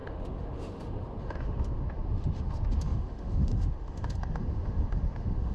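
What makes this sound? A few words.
carabiners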